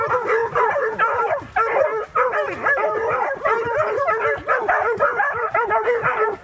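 A pack of possum-hunting dogs barking and yipping together at a possum caught in a wire cage trap, many voices overlapping in an unbroken chorus.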